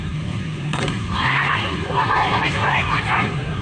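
A volleyball struck hard once, a single sharp slap about a second in, followed by several voices shouting for about two seconds, over a steady low hum.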